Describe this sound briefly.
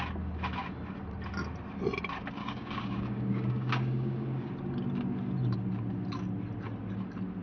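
Eating sounds from a takeout burrito bowl: a utensil scraping and clicking against the bowl, with chewing, in scattered bursts.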